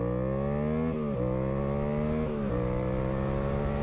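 Yamaha MT-07 parallel-twin, its SC Project exhaust de-baffled, accelerating hard. The engine note climbs through the gears, with two quick upshifts about a second in and again about two and a half seconds in, then climbs slowly again.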